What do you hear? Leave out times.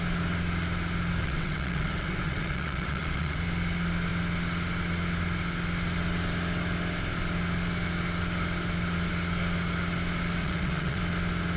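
Piper Warrior's four-cylinder piston engine and propeller droning steadily in cruise, heard inside the cockpit cabin with a low, even hum and airflow noise.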